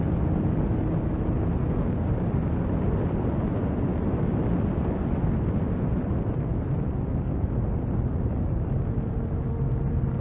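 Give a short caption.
Thunder Roadster race car at speed, heard onboard: heavy wind rush over the open cockpit and microphone, with the engine note climbing in pitch several times as it accelerates.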